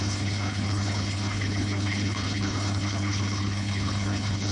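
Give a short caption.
Aquarium pump humming steadily with a faint wash of moving water.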